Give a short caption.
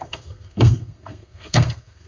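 Clicks and knocks of a plastic thermostat bracket being handled and pressed into place in a refrigerator's freezer compartment: small scattered clicks.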